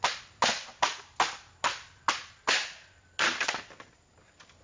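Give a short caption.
Repeated sharp knocks.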